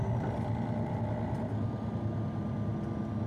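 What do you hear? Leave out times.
MAN D2866 straight-six diesel of a 2006 Neoplan Centroliner city bus idling with a steady low hum.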